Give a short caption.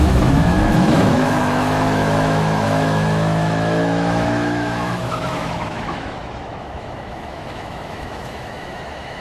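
A car engine revving hard with its tyres squealing, as in a burnout.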